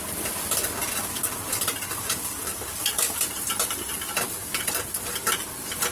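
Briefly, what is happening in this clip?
Popcorn popping in a street-cart metal kettle popper.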